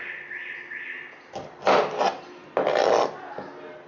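Kitchen knife cutting through small lemons and hitting a plastic cutting board: two cuts, about two seconds in and again a second later.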